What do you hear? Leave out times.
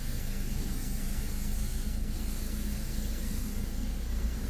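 D&S IQ Genius Series touch-free car wash gantry spraying a car in the bay: a steady hiss of high-pressure water, heard muffled from inside a waiting car, with a low steady hum underneath.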